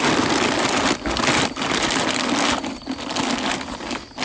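Black plastic tarp crinkling and rustling in irregular bursts as it is pressed and tucked by hand over the mouth of an iron pipe.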